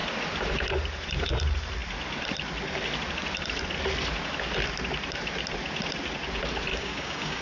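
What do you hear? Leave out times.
Mountain bike clicking and rattling on a rough dirt trail over a steady rushing noise.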